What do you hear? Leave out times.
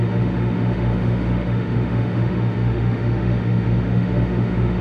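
Microwave oven running: a steady hum with its cooling fan, unchanging throughout.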